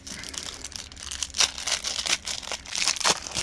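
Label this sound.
card pack wrapper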